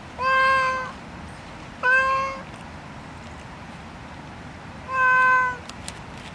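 Domestic cat meowing three times: short, level-pitched meows, the first two close together and the third a few seconds later.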